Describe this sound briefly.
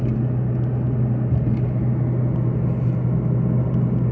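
A car driving, heard from inside: a steady low engine and road drone, with a few faint ticks now and then.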